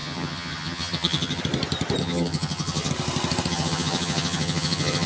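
Motorcycle engine running at low speed with an even, rapid pulse, which sets in about a second in after a short stretch of wind and traffic noise.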